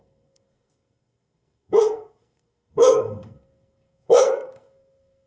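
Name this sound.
dog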